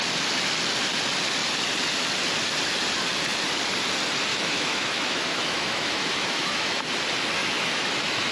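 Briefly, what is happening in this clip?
Heavy tropical downpour, rain pouring down steadily as an even, dense hiss with no letup.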